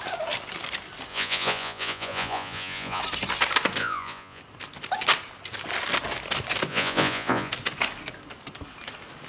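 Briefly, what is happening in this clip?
Four-week-old whippet puppies whining and whimpering in short rising and falling cries, hungry for food, with claws scratching on the plywood box walls and newspaper crinkling under their feet.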